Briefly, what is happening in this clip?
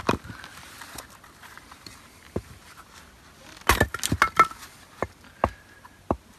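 Dry twigs and tinder crackling and snapping as they are broken up by hand, in a dense run of sharp cracks. Later come a series of separate sharp hatchet chops splitting kindling on a wooden stump, some of them with a short ringing tone.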